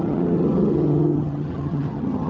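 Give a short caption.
A click.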